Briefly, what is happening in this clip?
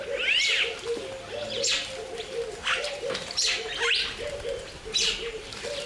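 African starlings calling faintly: a scattered run of short, sharp chirps and whistles, several in quick succession at times.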